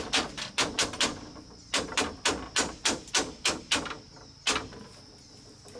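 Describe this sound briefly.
Split-bamboo strips clattering and knocking against the bamboo slats of a coop wall as they are woven in by hand, in quick runs of clicks with short pauses between. A steady high insect drone runs underneath.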